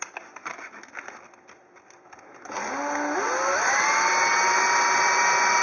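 Cordless drill starting about two seconds in, its whine rising in steps to a steady high speed as it spins a plastic arrow nock against sandpaper pinched around it by hand. Before that, light clicks and rustling as the sandpaper and nock are handled.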